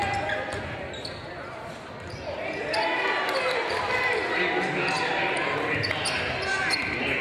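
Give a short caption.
Live basketball game in a gymnasium: players and spectators calling and shouting over one another in a reverberant hall, with a basketball bouncing on the hardwood court.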